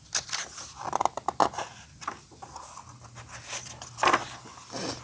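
Paper page of a picture book being turned by hand: a run of irregular rustles and crinkles, the loudest about four seconds in.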